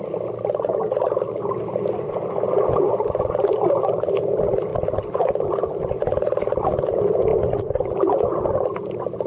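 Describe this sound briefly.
Muffled underwater noise picked up by a camera held below the surface on a shallow reef: a steady, dull rushing with scattered faint clicks and crackles.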